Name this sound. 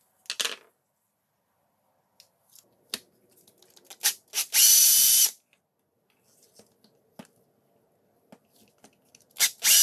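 power screwdriver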